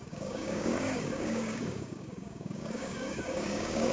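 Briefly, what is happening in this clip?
Yamaha automatic scooter's engine revved up and down.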